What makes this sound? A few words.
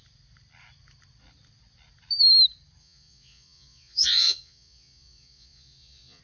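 monkey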